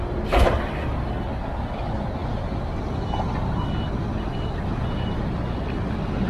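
Steady wash of sea and wind noise at the shoreline, with a short knock about half a second in and a louder splash near the end. A faint high beep sounds on and off in the middle.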